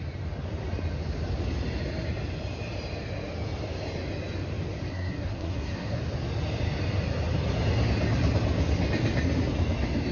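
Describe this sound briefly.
Double-stack intermodal freight cars rolling past on the near track.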